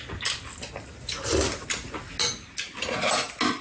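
Eating at the table: a metal spoon and chopsticks clinking irregularly against bowls, mixed with mouth noises of eating. The loudest clinks come about one and a half seconds in and near the end.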